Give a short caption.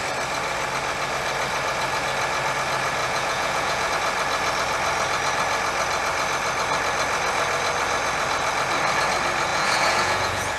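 John Deere 8235R tractor's six-cylinder diesel engine running steadily, with a steady whine over the engine note.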